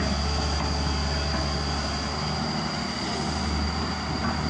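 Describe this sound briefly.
Doosan DX225LC crawler excavator working.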